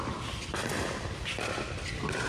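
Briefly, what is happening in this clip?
A pickleball rally.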